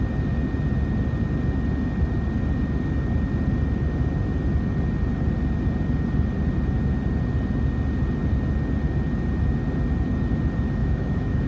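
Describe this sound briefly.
Aircraft cabin noise: the steady, loud drone of the engines and rushing air, with a constant high whine over it, heard from inside the plane.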